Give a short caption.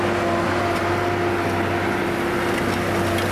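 Farm tractor pulling a disc harrow through dry soil.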